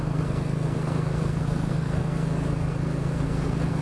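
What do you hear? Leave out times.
Royal Enfield Classic 350's single-cylinder engine running through a Hitchcock's de-cat exhaust pipe, holding a steady, unchanging note as the bike is ridden.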